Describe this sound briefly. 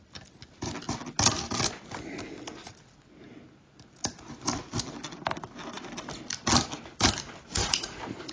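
Stanley knife blade cutting up through an old cork fishing-rod handle, scoring it so the cork can be stripped off the blank: several bouts of crackly scraping with a few sharp clicks, and short pauses between the cuts.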